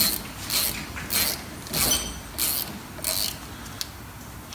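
Hand ratchet clicking in quick back-and-forth strokes, about two a second, as it runs down a brake caliper guide pin bolt. The strokes stop about three seconds in, followed by a few light clicks and a soft knock.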